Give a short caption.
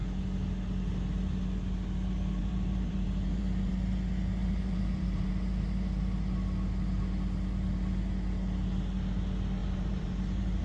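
A motor vehicle's engine running steadily at an even pitch, with a constant hiss of road and wind noise behind it.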